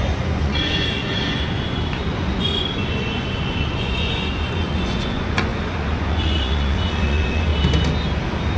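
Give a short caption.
Steady urban road traffic: a constant low rumble of passing vehicles, with short high-pitched sounds here and there and a few sharp knocks.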